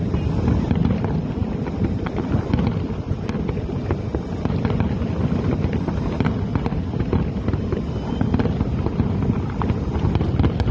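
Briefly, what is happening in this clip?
Fireworks display going off in a dense, continuous barrage of bangs and crackles.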